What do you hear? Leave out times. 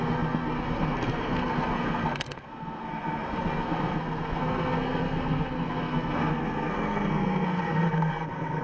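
Traxxas X-Maxx electric RC monster truck driving on asphalt, heard from on board: a steady motor and drivetrain whine over tyre and wind noise.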